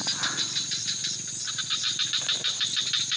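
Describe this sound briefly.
Night insects, crickets among them, chirping in a fast, even pulse.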